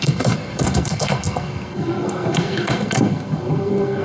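Computer keyboard keys clicking in a quick run of typing for about a second and a half, followed by a few single clicks near the three-second mark.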